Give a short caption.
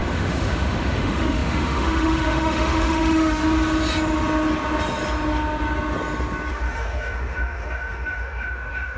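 Freight train rumbling past at a grade crossing, with the crossing bell ringing in a steady high tone.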